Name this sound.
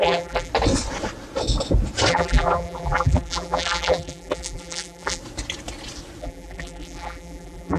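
handling noise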